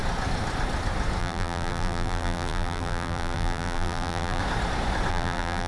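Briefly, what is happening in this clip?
A steady rumbling background noise.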